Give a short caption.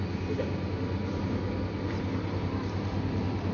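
Steady low engine hum heard from inside a vehicle.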